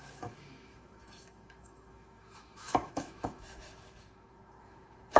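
Chef's knife slicing a yellow bell pepper into long strips, the blade knocking sharply on a wooden cutting board: one knock at the start, a softer one just after, three in quick succession about three seconds in, and the loudest near the end.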